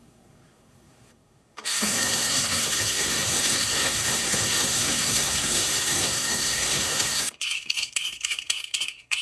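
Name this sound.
knife chopping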